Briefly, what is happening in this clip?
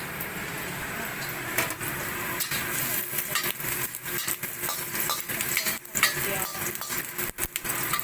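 Chopped garlic and dried shrimp sizzling steadily in oil in a wok.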